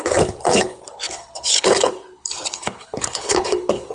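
Clinks and knocks of metal tools and parts being handled against an amplifier's chassis: several sharp, irregular hits, the loudest about two seconds in, then a quicker cluster near the end.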